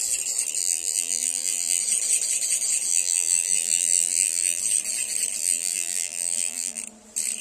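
A steady, high-pitched buzzing drone that dips briefly near the end.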